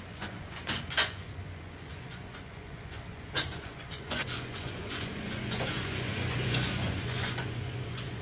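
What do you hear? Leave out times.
Metal clicks and clanks from a stainless-steel folding mosquito-net frame, its scissor arms and rods knocking and sliding as they are handled and fitted at the wall brackets. The knocks come singly and irregularly.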